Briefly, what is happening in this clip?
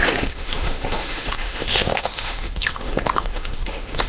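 A person chewing and biting a braised pork trotter close to the microphone, with a steady run of sharp clicks and wet smacking mouth sounds.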